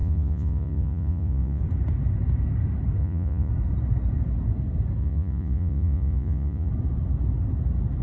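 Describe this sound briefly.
Shinkansen bullet train running at speed, heard from inside the passenger car: a steady, loud, low rumble of running noise.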